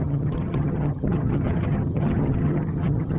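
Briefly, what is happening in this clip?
Wind buffeting the microphone: a loud, steady low rumble of gusts.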